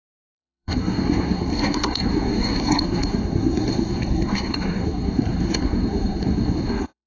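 A steady low rumble with a few sharp clicks, the loudest about two seconds in; the sound cuts out completely near the start and again near the end.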